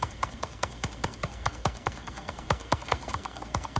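Light, rapid clicking, about seven clicks a second, from a sifter being worked to dust cocoa powder over a glazed cake.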